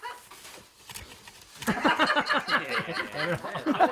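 Wordless laughing and straining from a man's voice, starting about two seconds in and running loud and unbroken to the end; before it, only faint noise.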